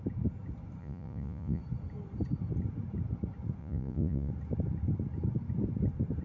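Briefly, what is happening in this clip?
Low, uneven rumble inside a slow-moving car's cabin in heavy traffic, with muffled voices mixed in.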